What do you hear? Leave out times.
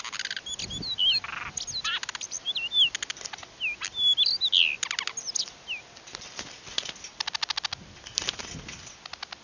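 Oriental magpie-robins in and on a wire trap cage.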